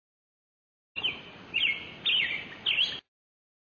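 Bird chirping: four short chirps, each falling in pitch, over a soft hiss, starting about a second in and cutting off suddenly.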